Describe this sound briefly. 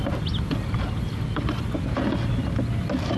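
Plastic bottle and PVC pipe being handled while cord is tied around them.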